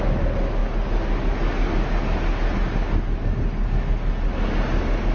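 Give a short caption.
Heavy ocean surf breaking against a grounded ship's hull, mixed with loud wind noise, over a steady low rhythmic throb.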